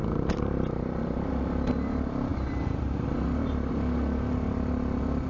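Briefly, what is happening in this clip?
Kawasaki Rouser NS160 FI's single-cylinder engine running while the bike is ridden, with wind and road noise on the camera.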